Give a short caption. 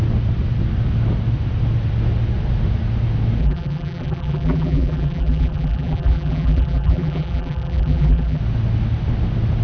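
Wind buffeting the microphone over a steady low engine drone and water rushing past the hull of a 1998 Sea Ray 330 Sundancer under way, its Mercruiser 7.4-litre (454) V8 inboards running at cruise.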